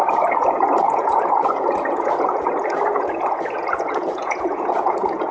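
Underwater water ambience: a steady wash of rushing, bubbly water noise.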